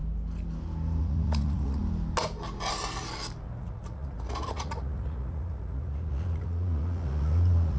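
A drinking straw scraping as it is pushed down through the plastic dome lid of a paper soft-drink cup, about two seconds in, with a shorter scrape a second or so later. A steady low hum runs underneath.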